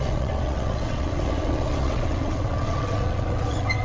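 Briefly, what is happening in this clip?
Steady low mechanical hum with a noisy hiss over it.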